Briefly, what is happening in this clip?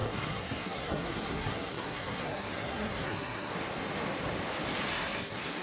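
Sea waves surging and breaking against a granite shoreline, with wind buffeting the microphone.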